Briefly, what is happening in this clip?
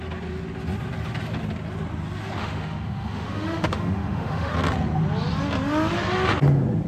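Drift car engines revving hard, the pitch climbing and falling over and over.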